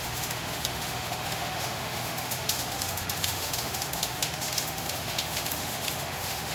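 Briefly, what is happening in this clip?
Steady rain falling.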